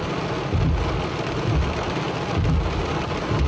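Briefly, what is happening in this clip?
Rain pattering on a car's roof and windshield, heard from inside the car.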